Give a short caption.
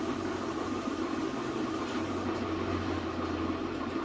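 An aerosol can of heat-resistant paint hissing as it sprays a motorcycle muffler, over a steady machine-like drone.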